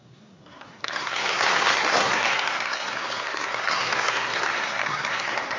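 Audience applause in a concert hall. It breaks out suddenly about half a second in, after a moment's quiet at the end of the performance, and carries on steadily.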